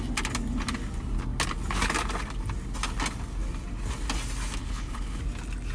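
Paper fast-food wrapper rustling and crinkling in short crackles as it is handled and opened, over a steady low hum.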